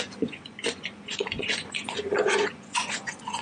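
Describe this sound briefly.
Close-up mouth sounds of a person chewing a mouthful of food: scattered wet clicks and lip smacks.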